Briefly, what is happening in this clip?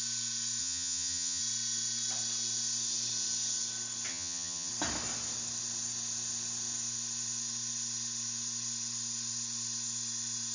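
Vacuum forming machine running through its cycle: a steady motor hum with a faint whine.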